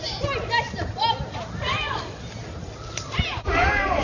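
Children's voices calling and shouting during an outdoor ball game, with a single thud a little before the end.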